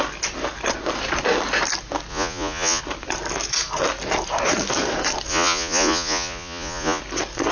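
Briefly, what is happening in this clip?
Close-miked eating sounds: chewing and crunching of fried food and noodles, with many short wet clicks.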